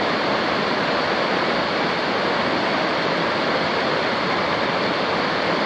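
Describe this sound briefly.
A river rushing over rapids: a steady roar of white water.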